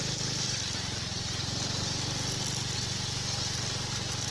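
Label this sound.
motorcycle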